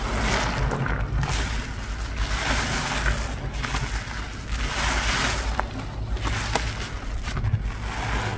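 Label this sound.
cleaning paste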